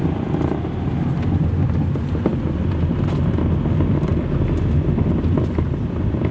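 Car driving on a gravel road, heard from inside the cabin: a steady low rumble of tyres and engine with a few faint clicks.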